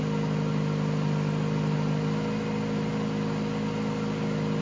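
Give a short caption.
Toyota Probox petrol engine idling, heard from inside the cabin as a steady hum.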